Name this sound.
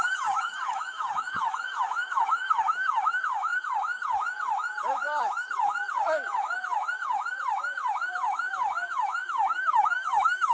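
siren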